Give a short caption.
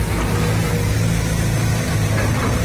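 Link-Belt excavator's diesel engine running steadily as it works.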